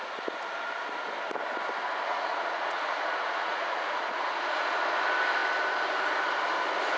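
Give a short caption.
A Class 66 diesel locomotive's two-stroke V12 engine approaching with an intermodal container train, growing steadily louder, with a steady whine over the engine noise.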